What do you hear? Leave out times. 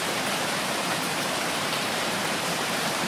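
Steady rain falling, an even hiss of drops that never lets up.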